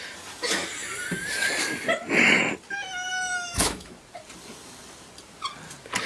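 House cat meowing in several long, drawn-out calls. There is a short rush of noise just before three seconds and a single sharp knock about three and a half seconds in.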